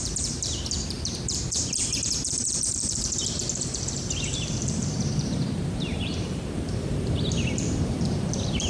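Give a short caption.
Boeing C-17A Globemaster III's four turbofan engines, heard as a low rumble that grows steadily louder as the jet approaches.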